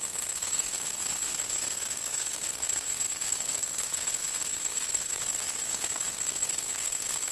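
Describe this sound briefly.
Steady static hiss with a constant thin high whine: the empty audio channel of an analog FPV video link, picked up through the video receiver.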